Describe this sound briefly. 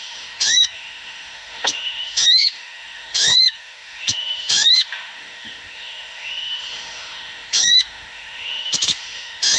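Sogon (crimson sunbird) calls: sharp, high chirps.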